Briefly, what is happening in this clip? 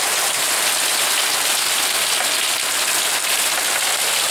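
Heavy rain pouring down, a steady dense hiss of downpour on pavement and standing water.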